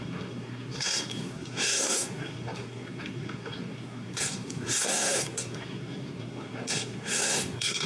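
A person slurping spicy instant fire noodles: about five short slurps, a second or two apart, with soft chewing and a couple of small clicks in between.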